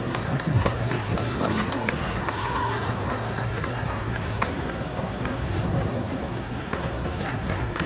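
Footsteps with scattered light clicks and taps of archery gear as archers walk past carrying their bows, over a steady outdoor background with faint distant voices.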